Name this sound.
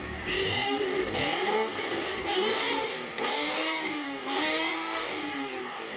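car exhaust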